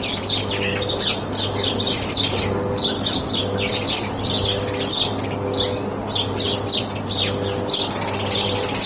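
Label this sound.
songbird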